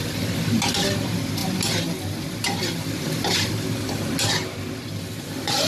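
Pork cubes sizzling as they brown in a frying pan, stirred with a metal spoon that scrapes the pan about once a second, six strokes in all.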